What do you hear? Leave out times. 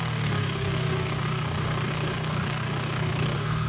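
BMW R1300GS boxer-twin engine being started.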